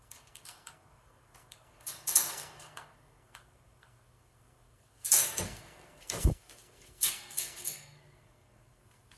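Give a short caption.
Crow moving about on a wire cage top: short bouts of clicking and rattling from its feet on the metal grid.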